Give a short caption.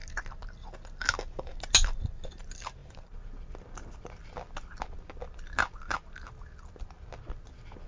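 Close-miked eating sounds: wet chewing and crunching of a creamy dessert, with many small irregular mouth clicks and crackles.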